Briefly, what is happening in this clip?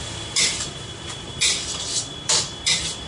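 Spatula clanking and scraping against a wok during stir-frying, a dozen or so irregular knocks.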